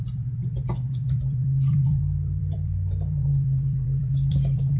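Computer keyboard keys clicking in a few irregular taps, over a steady low electrical hum.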